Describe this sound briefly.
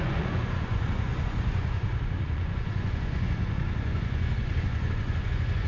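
Wind buffeting the built-in microphone of a camera on a motorcycle riding slowly through wet city traffic, with a steady heavy rumble over the motorcycle's engine and the traffic around it, including a truck alongside.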